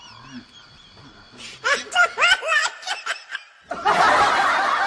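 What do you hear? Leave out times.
Laughter.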